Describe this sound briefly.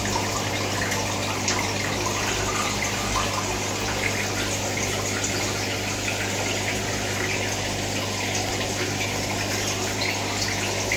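Water trickling and dripping steadily, with small drips ticking through it, over a low steady hum.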